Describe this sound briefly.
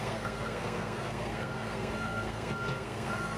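Diesel engines of heavy construction machinery running steadily.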